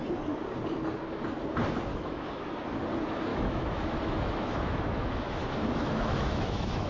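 Intamin spinning roller coaster car running along its track, a steady rumble and clatter of wheels on steel rail heard from the seat, with a low hum in the first few seconds.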